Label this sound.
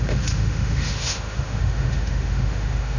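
ashtray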